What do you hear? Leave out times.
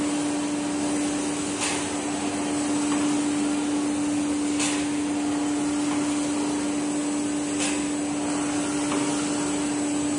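Automatic maxi-roll toilet tissue band saw cutting machine running: a steady motor hum with one clear tone over a constant mechanical whir.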